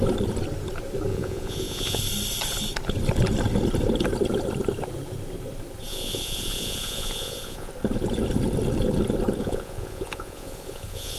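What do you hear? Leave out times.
Scuba diver breathing through a demand regulator underwater.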